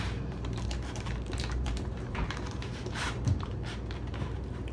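Fingers working cold leftover sticky rice loose from a woven bamboo basket, where it is stuck. Soft, irregular crackles and rustles come from hands scraping the bamboo weave and tearing apart the clumped rice.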